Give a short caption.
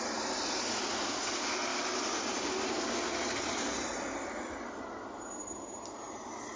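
City bus passing close by.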